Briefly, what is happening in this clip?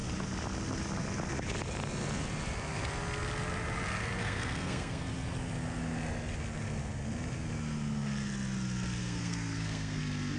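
Sport motorcycle engine at speed on a race track, its pitch climbing.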